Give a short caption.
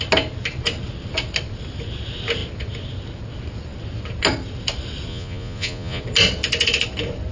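Torque wrench ratcheting on rear brake caliper bolts.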